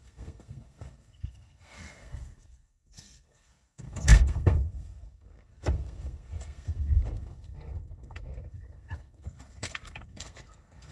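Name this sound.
thumps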